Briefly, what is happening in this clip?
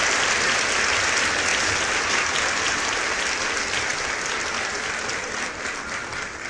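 Crowd applause.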